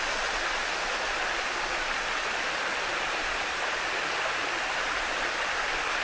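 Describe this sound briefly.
Small waterfall: stream water rushing and splashing steadily over a low rock ledge.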